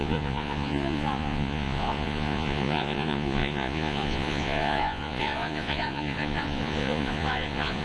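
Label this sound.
road traffic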